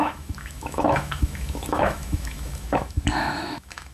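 Gulps of milk swallowed from a glass mug: about four swallows roughly a second apart, then a brief breathy hiss.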